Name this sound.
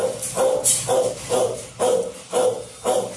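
dog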